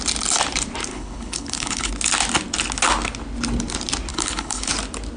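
Foil wrapper of a basketball trading card pack being torn open and crinkled by hand, a run of irregular crackling rustles.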